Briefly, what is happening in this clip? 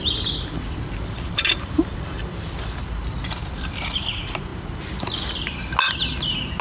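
A spoon and plate clinking.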